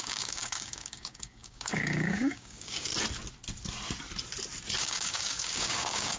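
Clear plastic cover film on a diamond painting canvas crinkling and rustling in irregular bursts as the sheet is handled and a tape measure is laid across it, loudest in the last couple of seconds. A brief hum of a voice about one and a half seconds in.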